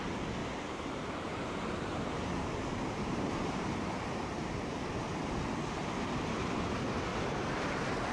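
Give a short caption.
Ocean surf breaking and washing across a rocky reef shelf: a steady loud wash of white water that swells louder several times as waves break.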